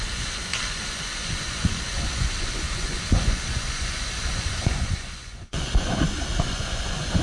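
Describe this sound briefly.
Steady rushing of a small waterfall into its pool, with wind buffeting the microphone in low rumbles.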